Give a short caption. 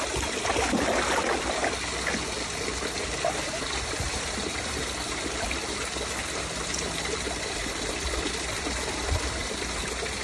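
Shallow stream trickling steadily.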